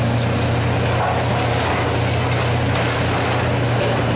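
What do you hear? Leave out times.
John Deere hydraulic excavator's diesel engine running steadily under load as it tears down a building, with scattered cracks and crashes of wood and debris being broken and dropped.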